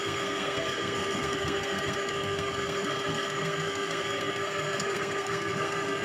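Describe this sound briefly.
Electric drain-cleaning machine running, its motor humming steadily as the spiral snake cable spins in a clogged drain pipe.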